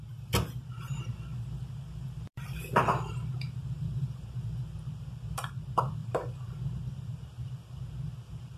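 Low steady hum of room tone, broken by a few short sharp clicks and small handling or mouth sounds. The sound cuts out for an instant about two and a half seconds in.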